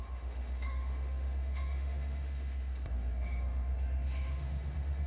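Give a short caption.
A train passing close by with a heavy low rumble, broken by two short horn blasts.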